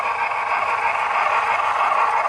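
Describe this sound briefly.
Model train running on layout track: a Union Pacific 3985 Challenger steam locomotive model pulling loaded coal hoppers, its motor, gearing and wheels making a steady whirring rumble.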